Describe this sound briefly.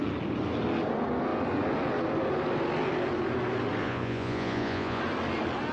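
Several dirt-track modified race cars racing around the oval, their engines a loud, continuous blended drone whose pitch wavers as the cars go through the turns and down the straights.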